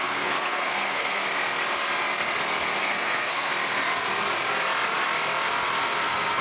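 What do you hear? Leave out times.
Electric rotary polisher spinning a buffing pad against an aluminum truck rim.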